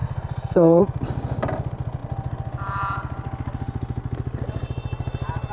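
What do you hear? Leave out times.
Hero Karizma XMR 210's single-cylinder engine running at idle, a steady, even, fast pulse, with a few short bits of voice over it.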